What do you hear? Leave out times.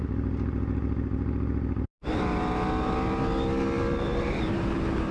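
2014 Aprilia RSV4's V4 engine running loud and steady through a full titanium Pro Race exhaust.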